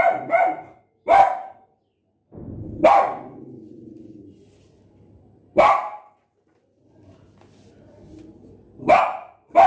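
A dog barking in short, sharp barks: a quick run of three near the start, then single barks spaced a second or more apart, and two close together near the end.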